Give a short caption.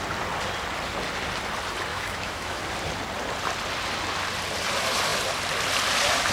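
Small waves washing and lapping against a rocky, pebbly shore: a steady hiss of moving water that swells a little a couple of times.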